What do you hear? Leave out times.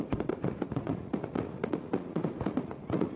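Aerial fireworks shells bursting overhead in a rapid, continuous string of bangs and crackles.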